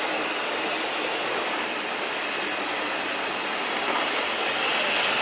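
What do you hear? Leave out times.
OO gauge model trains running on a layout.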